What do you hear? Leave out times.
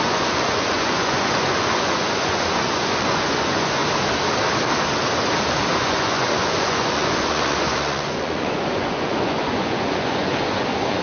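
Mountain stream rushing over rocks in riffles and small rapids, a steady rush of water.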